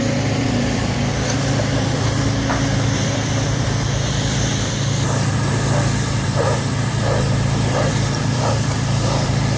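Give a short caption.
Pressure washer running: a steady engine drone under the hiss of a high-pressure water spray.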